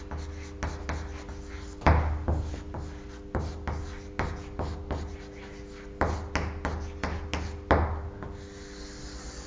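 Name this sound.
chalk writing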